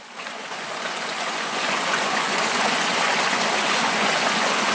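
Shallow creek water running over rocks, a steady rushing babble that fades in over the first couple of seconds.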